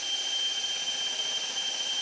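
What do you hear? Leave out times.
Electric drill running at a steady speed, spinning the oil pump through a priming rod to prime a 440 big block Mopar's oiling system; a steady high whine.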